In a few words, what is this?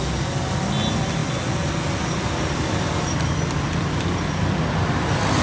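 traffic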